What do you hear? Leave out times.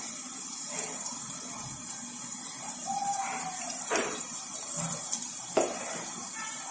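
Lentil-batter fritters (laddu peethi) deep-frying in hot oil in a pan: a steady sizzle, with a few sharp crackles as more batter is dropped in.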